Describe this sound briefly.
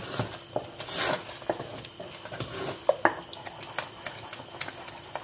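Wooden spoon stirring a thick béchamel in a stainless steel pan, scraping and knocking against the pan's sides and bottom in irregular clicks and taps.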